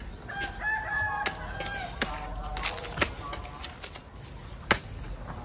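A rooster crowing once, a held call about a second and a half long, along with a few sharp knocks, the loudest near the end.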